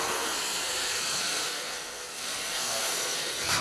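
HPI Firestorm 10T Flux brushless electric RC stadium truck being driven, a steady hiss of motor and tyres that swells as it passes close near the end.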